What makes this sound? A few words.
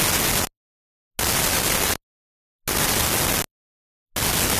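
static noise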